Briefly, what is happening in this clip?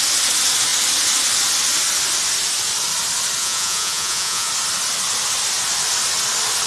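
Water spraying under pressure from a failed irrigation sprinkler whose cart has tipped over, pouring over the maize: a steady hiss.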